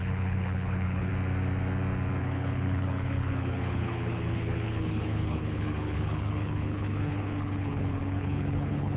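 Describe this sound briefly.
Paramotor engine and propeller running steadily in flight.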